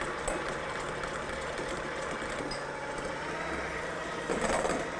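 KitchenAid electric hand mixer running at a raised speed, its twin beaters whipping egg whites and sugar in a stainless steel bowl as they stiffen toward medium peaks. A short rattle of clicks near the end.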